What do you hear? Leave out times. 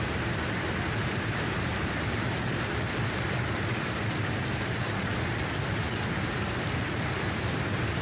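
Steady rush of falling water from a waterfall, an even, unbroken noise.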